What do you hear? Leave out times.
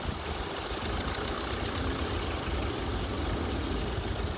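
McCormick International B275's four-cylinder diesel engine running steadily under load as the tractor pulls a plough through stubble, a heavy low throb that grows slightly louder as it draws closer.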